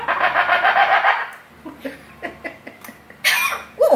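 Cockatoo calling: a loud, raspy, rapidly pulsing chatter for about a second and a half, a few soft clicks, then a short screech near the end.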